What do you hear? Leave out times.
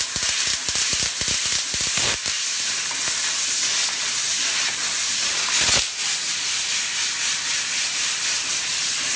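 Fiber laser cutting machine cutting sheet metal: a loud, steady hiss with dense, rapid crackling from the cut, and a few sharper pops.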